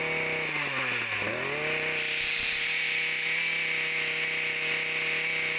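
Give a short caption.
Small two-stroke brush cutter engine revved up hard to a high, steady scream.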